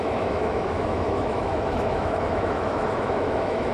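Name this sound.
rumble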